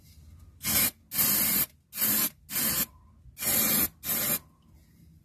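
Six short hisses of a spray nozzle, each about half a second long, as cavity rust-protection is sprayed into a car body's hollow section.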